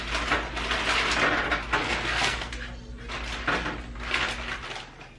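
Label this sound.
plastic bag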